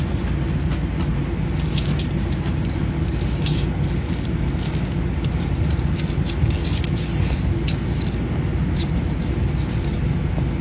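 Candy wrapper crinkling and skittering on a hard floor as a kitten bats and paws at it: faint, scattered crackles and ticks over a steady low hum.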